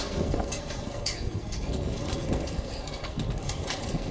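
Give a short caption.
Irregular metallic clinks and taps from steel greenhouse truss parts being handled and fitted, over a steady low mechanical hum.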